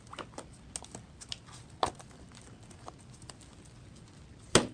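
Light plastic clicks and taps as a clear plastic dialysis cassette is pushed by hand into the cassette slot of a Baxter peritoneal dialysis cycler, with a sharper click about two seconds in and a louder knock near the end.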